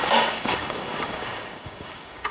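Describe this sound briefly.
Scattered light metallic clicks and taps, about half a dozen.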